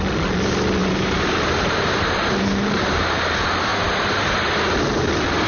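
Two drag cars launching at wide-open throttle and running down the strip: a Plymouth Duster's 340 V8 and a supercharged V8 drag car. The engines are loud and steady, jumping up sharply at the start.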